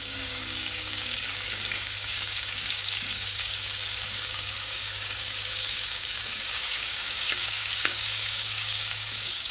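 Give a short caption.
Fish pieces sizzling in hot oil in an iron tawa, a loud steady frying hiss.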